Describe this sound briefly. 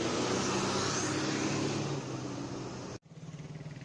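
Intercity coach's diesel engine running as the bus pulls past close by, with tyre noise.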